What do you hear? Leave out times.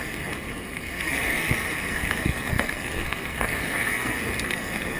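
Small waves washing in over shallow sand at the water's edge.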